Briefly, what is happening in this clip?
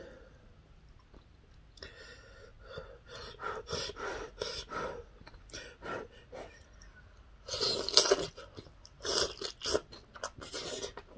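Close-up eating sounds of instant ramyeon noodles being eaten with wooden chopsticks.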